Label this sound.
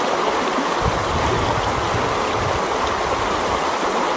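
stream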